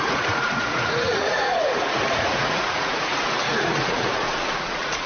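Steady splashing and churning of pool water from a swimmer's freestyle stroke, with a few short rising-and-falling voice calls over it.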